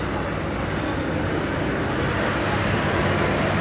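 Steady low rumble with a hiss underneath, with no distinct events and getting slightly louder toward the end.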